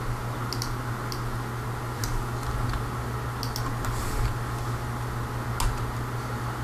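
A handful of scattered computer keyboard clicks, the sharpest about five and a half seconds in, over a low steady hum.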